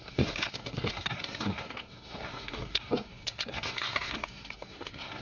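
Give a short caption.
Footsteps crunching and crackling on icy, crusted snow, in irregular clusters of sharp clicks.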